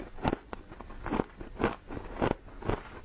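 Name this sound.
ice chewing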